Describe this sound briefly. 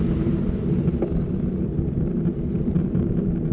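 Steady low rumble of wind and road noise on a bicycle-borne camera's microphone while riding through city traffic.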